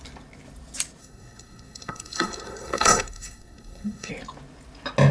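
Close-up eating sounds: about half a dozen short, crisp crunches and clicks of chewing and food handling, the loudest about three seconds in.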